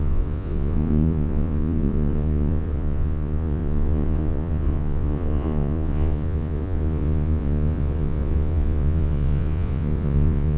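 Steady low rumble and hiss of outdoor background noise, with no distinct event.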